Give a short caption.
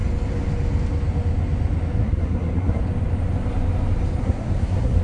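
Steady engine and road noise of a vehicle cruising on a highway, heard from inside the cabin: a continuous low rumble with a steady hum.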